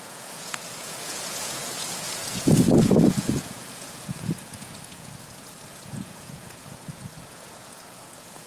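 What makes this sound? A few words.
wind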